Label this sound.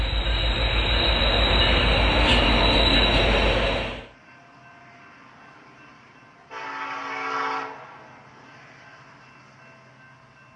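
freight train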